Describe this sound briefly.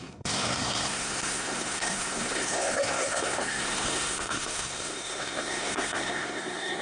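Chillies, shallots, garlic and tomato sizzling as they fry in a little oil in a wok, with a few light clicks.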